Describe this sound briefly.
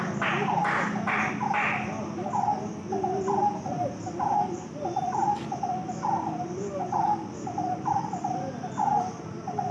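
Insects chirping: a steady high pulsing trill.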